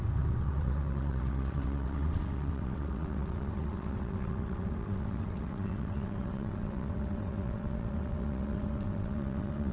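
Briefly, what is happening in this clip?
Leyland Atlantean double-decker bus's rear diesel engine and drivetrain, heard from inside the lower saloon while under way.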